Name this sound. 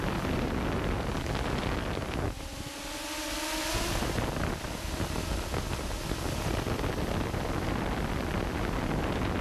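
drone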